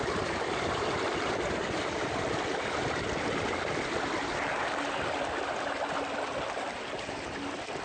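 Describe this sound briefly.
Rushing, splashing water from the wake and hull of a small boat under way. The boat is driven fast by an electric trolling motor made for 24 V and run on 36 V. It is a steady wash with no engine note of its own.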